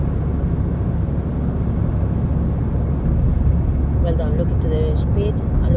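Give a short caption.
Steady low rumble of a car's engine and tyres heard from inside the cabin while cruising at motorway speed.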